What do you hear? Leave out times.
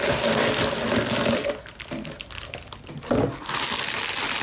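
Plastic packaging crinkling and rustling as a plastic-wrapped mailer is pulled open and a bag of plastic lures is handled.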